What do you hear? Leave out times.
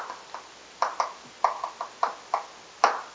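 Chalk on a blackboard while writing: a dozen or so short, irregular taps and strokes, the last ones the loudest.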